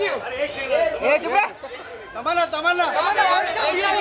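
Several people talking and calling out over one another, with a brief lull a little before two seconds in.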